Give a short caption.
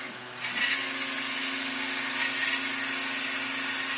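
Phlatprinter CNC machine running, its spindle cutting a groove through foam insulation board. A steady high hiss with a hum under it.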